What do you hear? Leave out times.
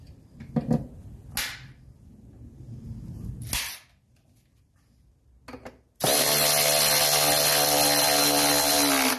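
Air-cleaner lid being fitted by hand.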